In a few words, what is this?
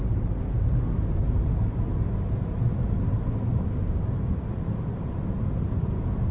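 ambient noise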